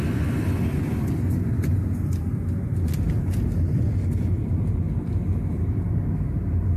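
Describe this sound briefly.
Car driving at a steady pace: an even, low rumble of road and engine noise heard from inside the cabin.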